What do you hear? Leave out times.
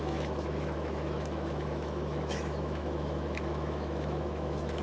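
Diesel locomotive idling with a steady low drone, under the chatter of a crowd of passengers, with a few scattered clicks and knocks.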